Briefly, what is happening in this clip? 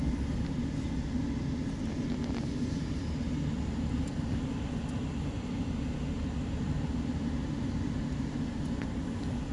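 Car driving along a road: a steady low rumble of road and engine noise, heard from inside the cabin.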